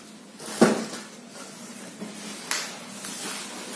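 Plastic wrapping rustling and crinkling as a small wrapped part is handled and opened, with a sharp knock about a second in and a crisp crackle near three seconds.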